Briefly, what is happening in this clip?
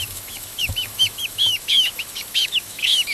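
A flock of young chickens peeping and cheeping continuously in quick, overlapping high calls as they crowd a trough feeder, with a few sharp knocks and some low bumping along the way.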